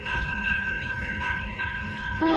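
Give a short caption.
Railroad grade-crossing warning bell starts ringing rapidly and keeps ringing.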